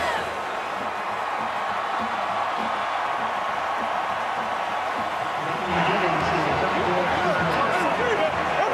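Large stadium crowd cheering and yelling in celebration of a touchdown. About five and a half seconds in it gets louder, with individual voices shouting close to the microphone over the roar.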